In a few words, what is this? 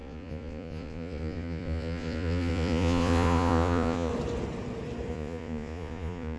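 car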